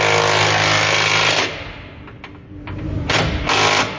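Cordless impact driver hammering a hitch mounting bolt tight through a long socket extension. It runs continuously for about a second and a half, then stops suddenly. Two short bursts follow near the end.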